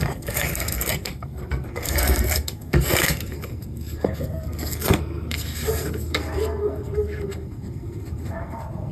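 Cardstock being handled: faint paper rustles and slides with a few light taps and clicks as an embossed paper panel is set onto a card base and pressed down by hand.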